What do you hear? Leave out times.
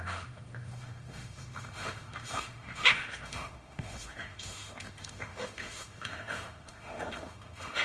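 English bulldogs, a puppy and an adult, making play sounds: short yips and whines among snuffling and mouthing noises, with spells of low growling grumbles.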